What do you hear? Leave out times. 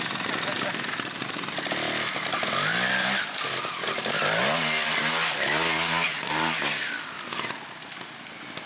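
Trial motorcycle engines revving over a steady noisy background, with a run of rising and falling revs late on as a rider works the throttle.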